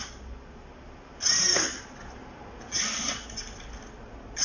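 Servo-driven mechanism of a prototype mechanical ventilator whirring in short strokes, about one every one and a half seconds, four in all, each stroke working the breathing bag.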